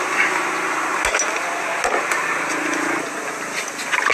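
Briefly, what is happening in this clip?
Hatchet splitting firewood on a wooden chopping block: about seven sharp chops at uneven intervals.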